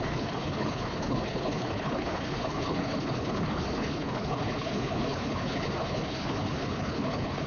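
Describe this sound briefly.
Heavy diesel locomotive engine running steadily as a train of passenger coaches rolls past.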